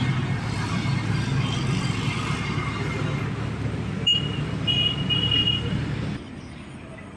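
Steady road traffic noise, with two high toots about four seconds in, a short one and then a longer one. The traffic noise drops away abruptly about a second before the end.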